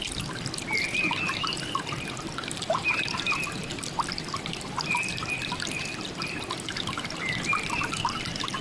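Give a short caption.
Shallow stream flowing: a faint, steady water sound with many small quick splashes.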